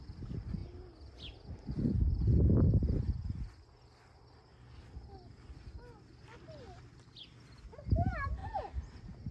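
Outdoor garden ambience: a faint steady chirring of insects, a loud low rumble lasting about two seconds near the middle, and a voice toward the end.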